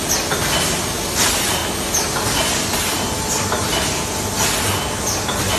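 Vertical sachet packing machine running, its pneumatic sealing jaws cycling with a short hiss of air about once a second over a steady mechanical clatter and hum.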